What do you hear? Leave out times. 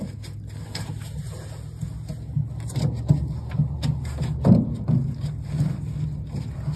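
A rubber drive belt is worked by hand onto the motor pulley of a Speed Queen washer, with close rubbing and scraping and scattered knocks.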